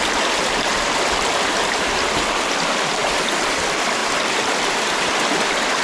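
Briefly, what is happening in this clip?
Small stream running steadily over rocks.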